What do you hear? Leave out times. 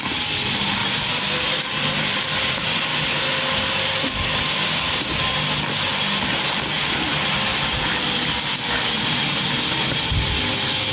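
Plastic bags rustling and crinkling close up: a thin green plastic carrier bag and a black plastic courier mailer being handled and pulled open, with a dense run of small crackles throughout.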